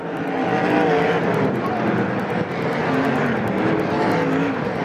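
Several sprint car engines racing on a dirt oval. Their overlapping notes rise and fall in pitch as the cars run through the turns and down the straights.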